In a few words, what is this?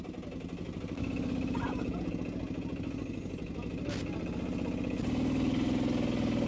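auto-rickshaw engine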